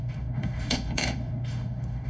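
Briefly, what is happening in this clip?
Chopsticks clicking and tapping against a ceramic plate while picking at food.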